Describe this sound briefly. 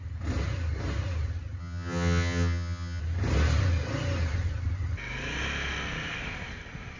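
Indian FTR1200's V-twin engine revved in repeated throttle blips while the bike stands still.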